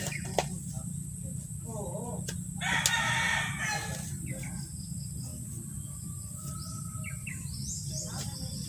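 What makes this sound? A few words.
rooster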